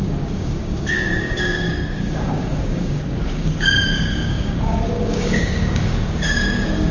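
Several short, high squeaks of sneakers on the badminton court mat, over the low hum of a large hall, with one sharp tap about three and a half seconds in.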